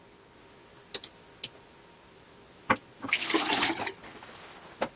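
A short rush of water splashing, just under a second long, about three seconds in, tailing off into a quieter trickle. A few small clicks and knocks of handling come before it and one after.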